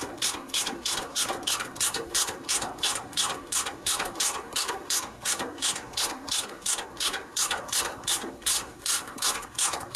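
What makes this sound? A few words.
ratchet wrench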